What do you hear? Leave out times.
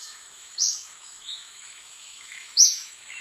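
Forest ambience.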